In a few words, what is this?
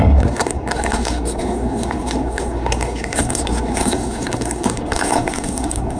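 foil wrapper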